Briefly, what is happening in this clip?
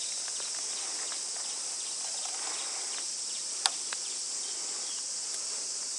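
Steady high-pitched insect chorus of midsummer, an unbroken buzz, with a few sharp clicks from handling fishing tackle scattered through it.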